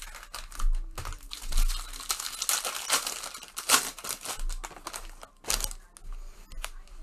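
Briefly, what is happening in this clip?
Foil wrapper of a baseball card pack being torn open and crinkled.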